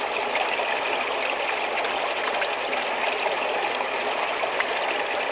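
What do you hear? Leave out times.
A small stream running over rocks in a short cascade: a steady, even rush of water.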